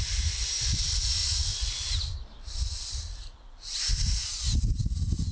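Garden hose spray nozzle hissing in three bursts of spray aimed at the ground, the first and last lasting about two seconds each, with wind rumbling on the microphone.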